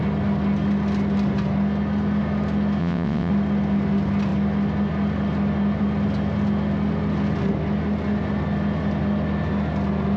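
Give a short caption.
Kubota compact tractor's diesel engine running at a steady speed while driving a Land Pride rotary brush cutter. Frequent short snaps and cracks come through as the cutter chops brush and small wood.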